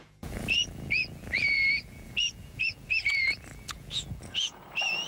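A small caged bird chirping: a string of short whistled notes, some brief and some held and wavering, beginning about half a second in. Just before it, a short whoosh.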